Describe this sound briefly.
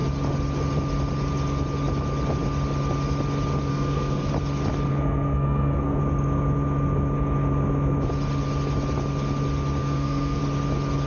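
Bell 47G2 helicopter with a Lycoming piston engine flying past overhead, its rotor and engine sound sweeping in pitch as it passes.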